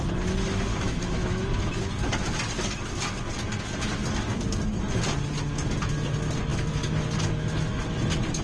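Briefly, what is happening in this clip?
Ford Fiesta V1600 rally car's 1.6-litre engine running hard, heard from inside the cabin, its pitch stepping up and down with gear changes, with stones from the gravel road clattering against the underbody.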